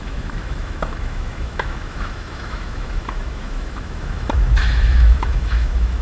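Tennis ball being struck by rackets and bouncing on the court during a rally: sharp pops spaced about half a second to a second apart. About four seconds in there is a louder low rumble with scuffing for about a second.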